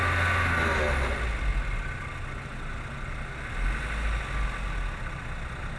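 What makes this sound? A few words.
car engine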